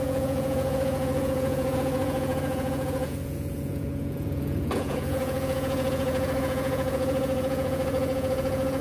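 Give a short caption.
Combine harvester running steadily with a continuous whine, its unloading auger discharging threshed oats into a bulk bag.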